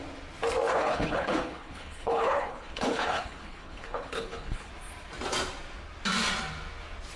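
Steel ladle stirring thin curry in an aluminium pressure cooker: the ladle scrapes and clinks against the pot in about six irregular strokes, and the stirring stops about a second and a half before the end.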